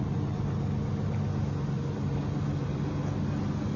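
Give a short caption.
2006 Ford Ranger engine idling steadily, heard from outside the truck.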